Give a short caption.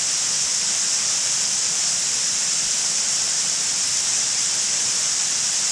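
Fudo Falls, a narrow waterfall splashing down a rock face, giving a steady rushing hiss that sits high in pitch and does not change.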